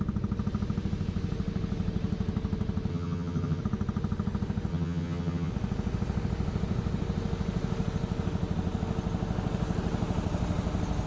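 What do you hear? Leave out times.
Lanz Bulldog D6516's single-cylinder two-stroke hot-bulb engine running under load while mulching a pasture, a rapid, even beat.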